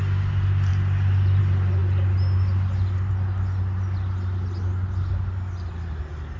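Steady low engine hum running evenly, with a bird chirping faintly once about two and a half seconds in.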